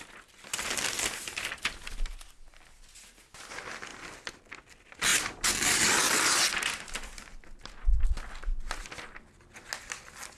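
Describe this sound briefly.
Pieces of paper torn up by hand: a run of rips, some long and drawn out and some short, with brief pauses between.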